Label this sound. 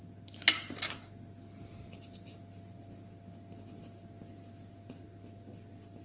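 pastel drawing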